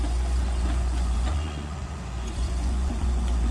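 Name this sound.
excavator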